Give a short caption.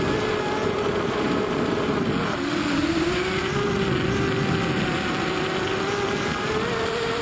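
Hexacopter's electric motors and propellers buzzing steadily as it flies, heard from the onboard camera, the pitch rising and falling with the throttle.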